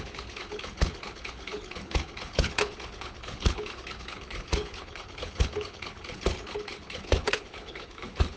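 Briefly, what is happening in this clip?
Small-scale Case stationary straw baler running.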